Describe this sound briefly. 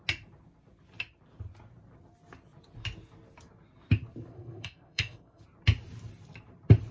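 Wooden rolling pin rolling out bread dough on a countertop.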